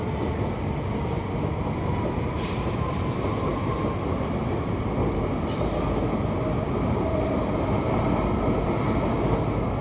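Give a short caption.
A Freightliner Class 66 diesel locomotive's two-stroke V12 engine running as it approaches and passes.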